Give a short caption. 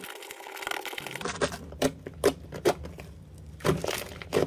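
Hands squishing, stretching and poking clear slime, one batch full of small beads.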